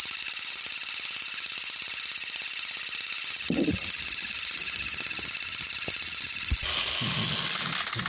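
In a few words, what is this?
toy train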